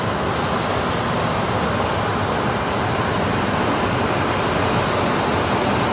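A steady, even rumbling noise, growing slightly louder near the end.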